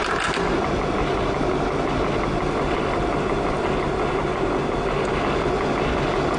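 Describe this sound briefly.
Slide projector running with a steady fan hum.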